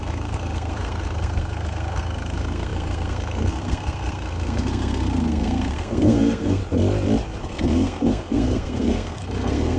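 Beta enduro motorcycle engine running steadily at low revs, then from about five and a half seconds in revved in a series of short bursts, about two a second, as the bike picks its way up rock steps.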